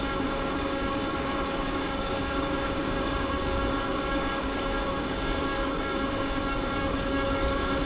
Březno, Czech Republic - Nástup mine - Hum of a shut down excavator
Although this excavator was not operating it still hums in readiness. when working this machine is removing the top soil to expose the coal seam many meters below the surface.
23 August 2012, 11:08